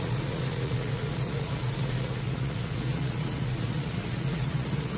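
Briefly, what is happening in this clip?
A pressure washer running steadily, its engine hum under the hiss of water jetting from a spinning surface cleaner onto concrete.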